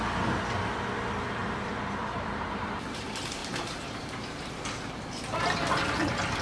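Water running steadily, as from a tap, with light clattering in the second half.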